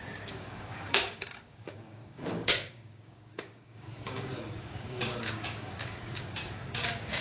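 Xiangqi pieces clacking on a wooden board and table: two sharp clacks of a move being made and the chess clock pressed, then from about halfway a run of lighter clicks, several a second, of pieces knocking together.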